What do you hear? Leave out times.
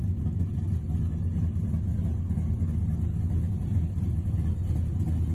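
A big-block Chevy V8 on nitrous in a 1966 Chevelle station wagon at full throttle down the drag strip.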